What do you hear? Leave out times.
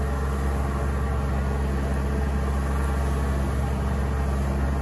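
Vertical mixer feed wagon running under power.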